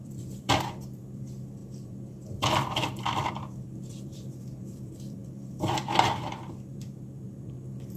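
Gloved hands handling walnut halves: a few short bursts of rustling and light clicks, about half a second in, around two and a half seconds in and again around five and a half seconds in, over a low steady hum.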